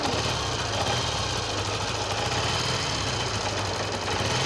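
Vintage motorcycle engine idling steadily, freshly started on the first kick.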